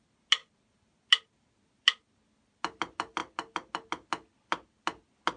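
Drumsticks played in a rhythm-dictation exercise: three evenly spaced count-in clicks, then a run of eight quick even strokes followed by four strokes at half the speed. These are sixteenth notes then eighth notes, the pattern 'onigiri, onigiri, ta ta ta ta'.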